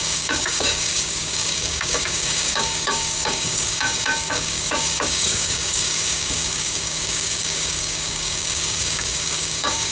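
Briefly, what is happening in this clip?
Smoky bacon and chopped onion sizzling steadily in a Ridge Monkey non-stick toaster pan. A wooden spatula taps and scrapes the pan as the food is stirred.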